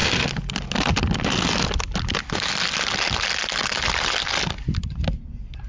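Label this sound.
candy wrapper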